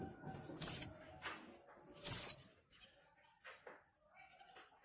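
Female white-eye (pleci) in breeding condition giving two loud, short downward-sweeping calls about a second and a half apart, with fainter chirps between.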